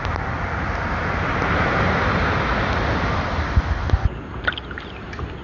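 Small waves washing up on the beach, a rush of surf that swells and fades, over a low rumble of wind on the microphone. About three and a half seconds in it gives way to quieter water with a few light clicks.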